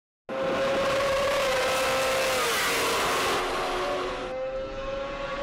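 BMW S1000RR inline-four engine running loud at high revs, starting abruptly about half a second in; the pitch drops around the middle as the throttle eases, then climbs again as it accelerates.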